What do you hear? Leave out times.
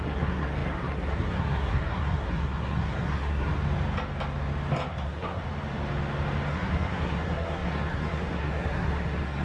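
Diesel engine of a Wacker Neuson 8003 compact excavator running steadily while the boom and bucket are worked, with a few short sharp knocks.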